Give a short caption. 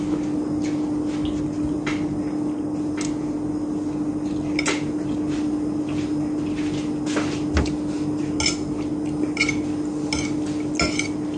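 Metal fork and spoon clinking and scraping against a plate of rice during a meal, in scattered sharp clicks.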